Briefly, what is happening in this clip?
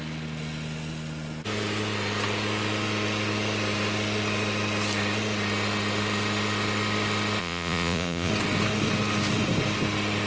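Kubota MX6000 tractor's diesel engine running steadily while the front-loader grapple lifts and carries a log.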